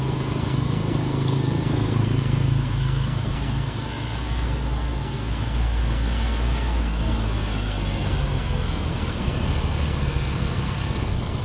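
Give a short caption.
Motor vehicle engines running, a steady low rumble whose pitch slowly rises and falls.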